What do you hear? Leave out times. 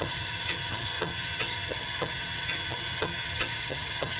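Surface grinder running.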